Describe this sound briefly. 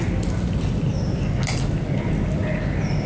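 Eating with the fingers: khichuri rice being worked by hand on a plate.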